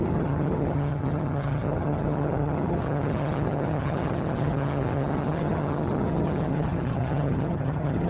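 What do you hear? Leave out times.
Yamaha FZ150i's single-cylinder four-stroke engine running on the move, under heavy wind rush on the microphone.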